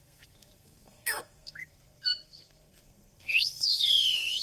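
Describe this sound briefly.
Rose-ringed parakeet calling. Several sharp clicks and a few short chirps come first.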